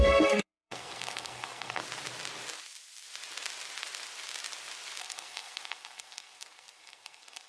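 A drum-and-keys loop cuts off under half a second in. After it, a vinyl-noise sample plays in the TAL-Drum sampler: steady record crackle and hiss. A high-pass filter thins out its low end about two and a half seconds in, and it drops in volume about five and a half seconds in.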